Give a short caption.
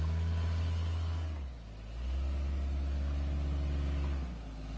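Engine of a lifted Jeep Grand Cherokee rock crawling.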